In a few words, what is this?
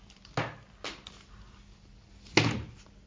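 knock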